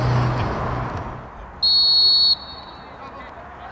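Referee's whistle: one short, loud, steady blast a little under a second long, about two seconds in, blown to start play, after a second or so of outdoor background noise.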